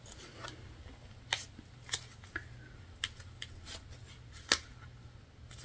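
A few faint, irregularly spaced clicks from a pair of grooming shears being handled, the blades opened and closed by hand.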